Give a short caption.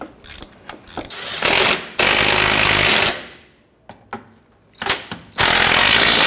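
A hand ratchet clicking a few times.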